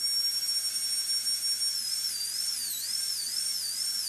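TurboCarver air-turbine carving handpiece running with a high, steady whine over a faint low hum. From about two seconds in, its pitch dips and recovers again and again as the burr bites into the wood.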